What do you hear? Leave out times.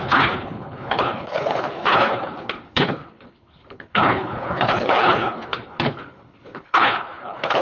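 Skateboard wheels rolling over concrete and up a metal ramp, with sharp board slaps and clattering impacts from tricks and landings. The runs come in short stretches that start and stop abruptly.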